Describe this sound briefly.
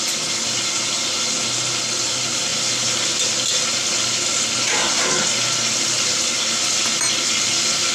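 Potatoes, capsicum and onion-tomato masala sizzling steadily as they fry in an open pressure cooker, with a few sharp clinks of a spoon against the pot.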